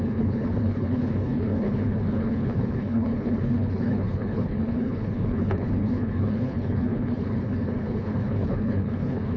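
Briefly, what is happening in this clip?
Steady drone of the tow plane's piston engine pulling the glider on aerotow, with air rushing over the canopy, heard from inside the glider's cockpit.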